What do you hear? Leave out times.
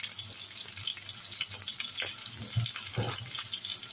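Bone-in chops frying in a pan: a steady sizzling hiss with many small crackles and pops of fat.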